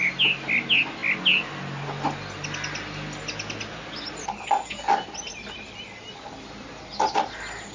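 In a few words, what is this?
knife chopping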